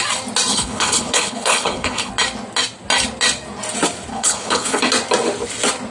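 A spoon scraping and clinking against a stainless steel pot in quick, irregular strokes, about three a second, as fried boondi are pushed in and stirred through warm sugar syrup.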